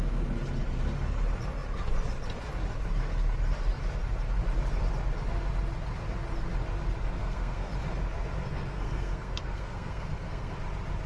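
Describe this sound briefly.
Mitsubishi Fuso truck's diesel engine running at low speed, heard from inside the cab as a steady low drone while the truck rolls along.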